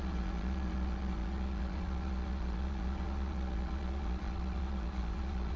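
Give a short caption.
Bucket truck engine running steadily while the hydraulic boom swings the bucket.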